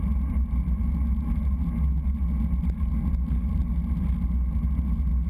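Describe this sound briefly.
Wind rushing over a bike-mounted GoPro and road vibration from a road bike rolling at speed, a steady heavy rumble with a constant hum.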